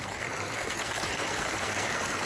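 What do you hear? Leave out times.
A dense shoal of ornamental pond fish feeding at the surface, a steady wash of many small splashes and slurps as they jostle for food.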